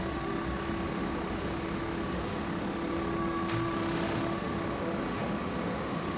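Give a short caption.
Fully automatic horizontal hydraulic baler and surrounding factory machinery running with a steady hum and a thin, steady whine.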